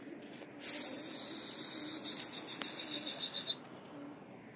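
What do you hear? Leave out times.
Domestic pigeons cooing in soft, low, repeated calls.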